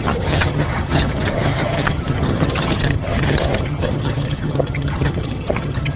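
Close-up eating sounds: chewing of chicken noodles (mie ayam) with soft mouth noises, and scattered light clicks of a fork and spoon against the plate.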